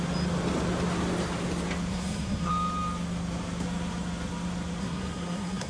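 Car engine running steadily with an even low hum and a haze of road noise.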